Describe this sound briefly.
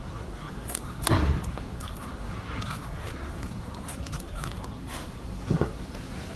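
A person chewing and biting crispy fried catfish.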